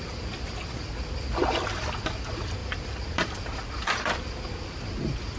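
A short rustle, then three sharp clacks, the loudest about four seconds in, as a plastic kayak paddle is laid down on a pebble beach beside an inflatable canoe. A faint steady high insect hum runs underneath.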